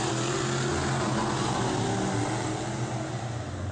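Dirt-track race car engines running hard as the cars race past on the clay oval, a loud, steady, unbroken engine sound.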